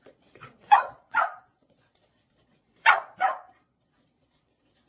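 Dog barking: two quick pairs of short barks, about a second in and again about three seconds in.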